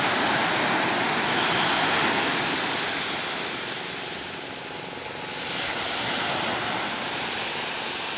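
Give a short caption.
Sea surf breaking and washing up a sandy beach.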